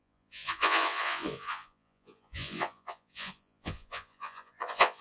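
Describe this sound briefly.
Hard toys clattering and knocking together in irregular bursts, as a pile of toys is rummaged through and handled.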